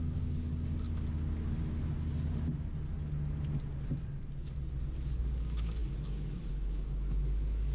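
Interior sound of a BMW X4 M40i's turbocharged inline-six crawling along a dirt forest trail: a steady low engine and road rumble, with a few faint clicks and knocks from the tyres and suspension over the ground.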